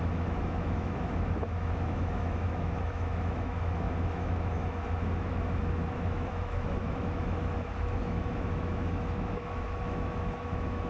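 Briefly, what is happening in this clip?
Car driving at a steady cruising speed, heard from inside the cabin: a constant low engine and tyre rumble with a steady whine running through it.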